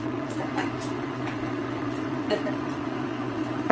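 A steady low hum from a kitchen appliance, with a few faint light taps and a sharper click near the end as a fork pokes vent holes into the tops of unbaked pastry pies in a silicone muffin pan.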